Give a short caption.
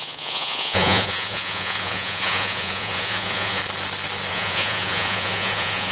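Metal parts clinking and knocking against each other over a steady electrical hum.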